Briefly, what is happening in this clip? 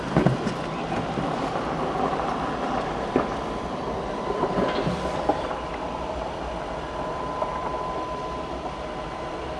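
A few knocks and clunks.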